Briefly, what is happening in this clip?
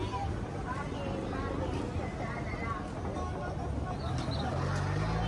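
Crowd chatter on a busy street with a truck engine running.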